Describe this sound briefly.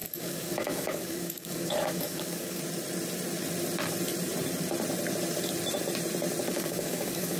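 Pancetta slices sizzling steadily in a frying pan, while a fork clinks against a ceramic bowl beating eggs with grated cheese and pepper.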